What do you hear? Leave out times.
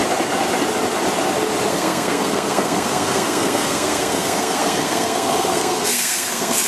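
Keihan 2600 series electric commuter train passing close by on curved track.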